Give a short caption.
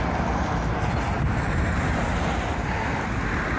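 City street ambience: a steady hum of traffic.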